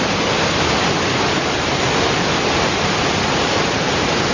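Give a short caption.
Cascading waterfall: a mountain brook in high flow rushing down over boulders in a steady, loud roar of falling water that doesn't change.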